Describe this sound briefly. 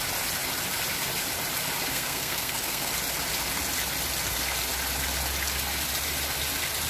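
Heavy rain falling steadily on a zinc roof and the ground, with runoff pouring off the roof edge.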